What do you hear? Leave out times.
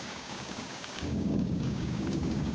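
Heavy rain falling steadily.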